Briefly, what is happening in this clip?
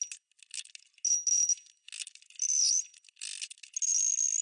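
A hammer tapping a metal punch to knock the lead balance weights out of a wooden piano key: several sharp taps, most leaving a high, bell-like ring from the punch. The sound is thin, with no bass at all.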